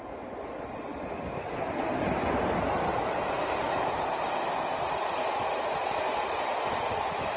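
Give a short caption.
The Royal Scot, an LMS Royal Scot class steam locomotive, hauling a passenger train at speed.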